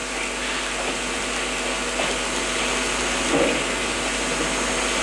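A loud, steady hiss with a hum of several steady tones under it, growing slightly louder, with one soft brief sound about three and a half seconds in.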